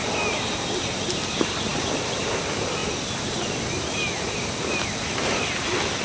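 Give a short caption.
Tropical forest ambience: a steady insect drone with two thin high tones, and short bird chirps scattered through it.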